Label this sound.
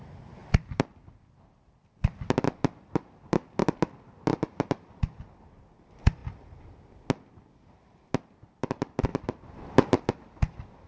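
fireworks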